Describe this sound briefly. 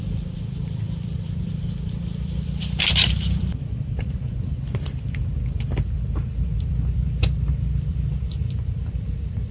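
Insects trilling in one steady high tone over a low rumble.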